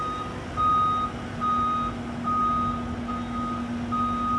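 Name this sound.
reversing alarm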